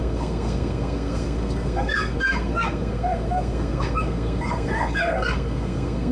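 Four-week-old puppies giving short, high-pitched cries in three small clusters, about two, four and six seconds in.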